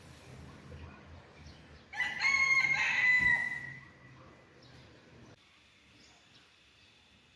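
A rooster crowing once, starting about two seconds in and lasting about two seconds, with a long drawn-out final note that tails off downward.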